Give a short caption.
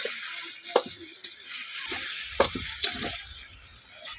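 A spoon scraping and stirring thick food around a metal kadai, with sharp clinks of the spoon against the pan several times.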